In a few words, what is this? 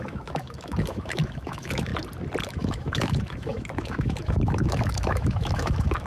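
water splashing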